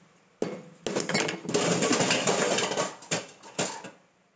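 A kitchen knife hacking and scraping at a coconut's shell: a rapid, loud clatter of knocks and scraping for about three seconds, fading out near the end.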